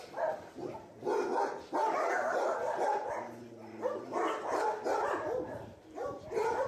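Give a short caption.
Dogs barking over and over, in quick overlapping runs with a few short lulls.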